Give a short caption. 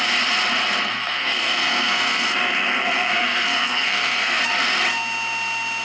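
Shortwave receiver hiss on the 11-metre CB band, heard through its speaker.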